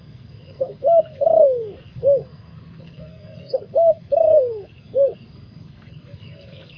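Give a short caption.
Spotted dove cooing.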